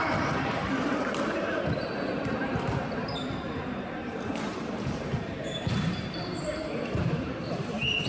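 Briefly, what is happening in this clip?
Volleyball being played in a large, echoing sports hall: scattered sharp thuds of the ball being struck and landing.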